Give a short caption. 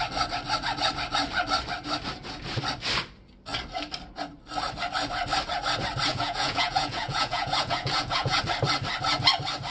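Hacksaw blade sawing through the rusty shaft of an antique hammer axe, in fast, steady back-and-forth strokes.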